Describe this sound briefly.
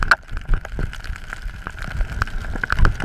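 Skiing downhill in a snowstorm, with a gusty wind rumble buffeting the camera's microphone, irregular scraping and hissing of skis over snow, and a steady high whistle running through it.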